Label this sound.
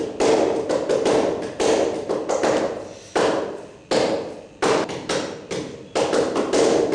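tapping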